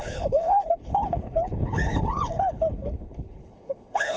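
Riders on a swinging, looping thrill ride screaming and shrieking in a string of short high cries, with wind rushing over the microphone as the car moves.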